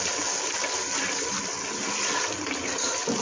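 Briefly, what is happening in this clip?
Ginger-garlic and chilli masala sizzling steadily in hot oil as a splash of added water boils off, with a few light scrapes of a spoon stirring it in a metal pot.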